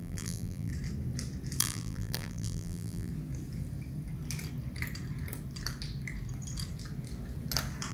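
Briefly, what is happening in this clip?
A kitten eating cat food from a plastic bowl: irregular crunching and small clicks of chewing, over a steady low hum.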